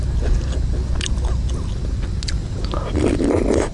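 Close-miked eating: a few crisp crunching clicks while chewing crunchy puffball mushrooms (hed phao) in curry, then, about three seconds in, a louder mouthful taken from the spoon.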